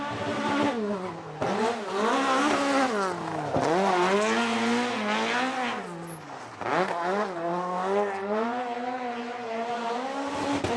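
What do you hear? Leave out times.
Alfa Romeo 2.0-litre D2 four-cylinder with individual throttle bodies, in a Fiat 131 rally car, revving hard again and again, its pitch climbing and dropping with each shift and lift. Tyres squeal as the car powerslides.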